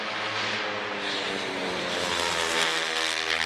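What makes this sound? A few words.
motorcycle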